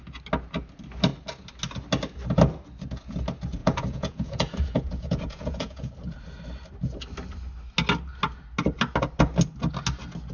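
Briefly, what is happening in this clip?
Screwdriver backing out the front and rear mounting screws of a bilge pump float switch: a run of irregular small clicks, taps and scrapes of metal and plastic, with a steady low hum underneath.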